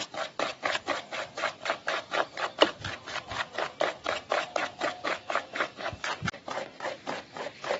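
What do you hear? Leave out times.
Eggs and batter being beaten by hand in a bowl with a fork and a coil whisk.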